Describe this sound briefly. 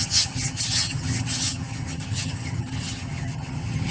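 Hands rubbing lotion into the skin.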